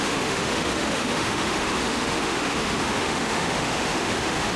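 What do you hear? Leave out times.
Li Phi waterfall on the Mekong: a big volume of whitewater pouring through rock channels, heard as a steady, even rushing noise.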